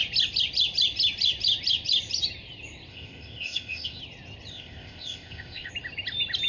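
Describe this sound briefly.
Several songbirds singing at once in a morning chorus: overlapping chirps, whistles and rapid trills.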